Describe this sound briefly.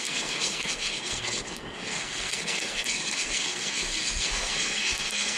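Water of a small, shallow stream running steadily close by, with a few faint ticks and splashes from a hand held down in the current.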